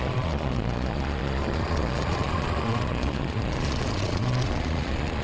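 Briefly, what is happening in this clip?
Onboard sound of a KA2 junior racing kart's 100cc two-stroke engine at racing speed, its pitch rising and falling as it accelerates down straights and lifts for corners, with other karts running close behind.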